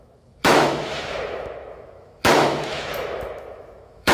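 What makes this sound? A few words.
rifle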